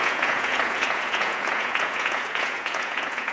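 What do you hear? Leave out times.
Theatre audience applauding.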